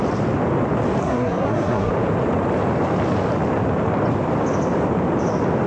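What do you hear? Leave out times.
Steady wind rush with the drone of an electric RC airplane in flight, heard through the microphone of a camera riding on the plane.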